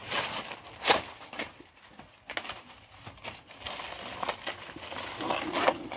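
Dry banana leaves crackling and tearing as they are cut and pulled off a banana plant's trunk with a knife. A few sharp snaps come in the first three seconds, then a longer stretch of crackling near the end.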